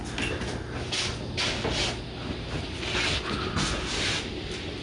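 Light kitchen handling sounds: a few short, soft knocks and scrapes of utensils and dishes on a counter.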